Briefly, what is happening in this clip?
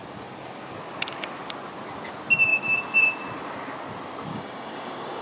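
Twenty-eight parrot (Australian ringneck) whistling.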